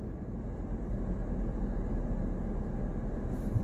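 Steady low rumble of a car's engine and tyres heard inside the cabin while it drives slowly.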